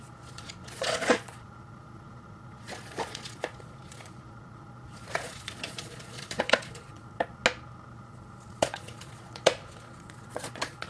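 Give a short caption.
Paper lid of an instant ramen cup being peeled back by hand.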